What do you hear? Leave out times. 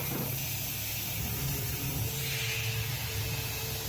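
Grizzly G0704 CNC mill cutting an aluminium block with an end mill, under a steady hiss of spray from the coolant nozzle and a low motor hum that steps on and off as the moves change.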